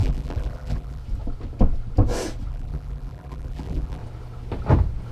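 Handling noises as a fabric slipcover is worked onto a chair: scattered knocks and taps, the sharpest about one and a half seconds in and near the end, and a brief rustle of fabric about two seconds in, over a steady low hum.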